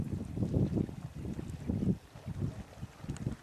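Wind buffeting the camera microphone, an uneven low rumble that surges and dips in gusts.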